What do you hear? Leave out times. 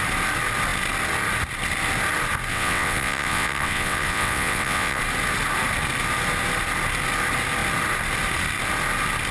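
Cigarette 27 Squadron offshore powerboat running at speed: the steady drone of its 540 cubic-inch V8 mixed with rushing spray off the hull and wind on the microphone.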